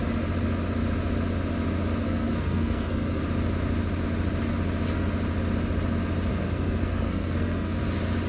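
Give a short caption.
Heavy diesel engine of the piling rig running steadily at a constant speed with a deep, even hum.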